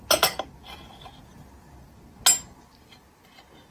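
Light clinks of a Le Creuset stoneware mug knocking against its stoneware saucer as it is handled: two quick clinks near the start and one more a little past halfway.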